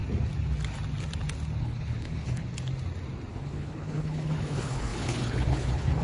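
Street noise: a steady low rumble of road traffic, with wind on the microphone.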